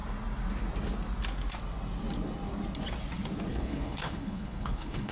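Irregular small clicks and light plastic knocks as a disc and the disc clamp are handled in an opened 1980s CD player's loading mechanism, over a steady low hum. The player is trying to play the disc.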